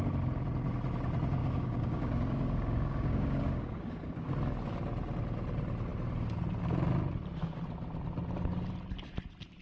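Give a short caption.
Small outboard motor pushing an inflatable dinghy, running at a steady pitch.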